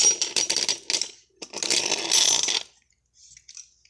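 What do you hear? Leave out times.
Beyblade Burst spinning tops whirring around a stadium bowl and clashing, with rapid sharp clicks as they strike each other over a steady spinning rasp.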